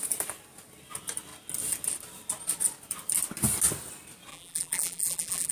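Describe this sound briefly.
Light clicking and tapping from a budgerigar's beak and feet on a small glass mirror as it pecks at its reflection with a thin stick in its beak.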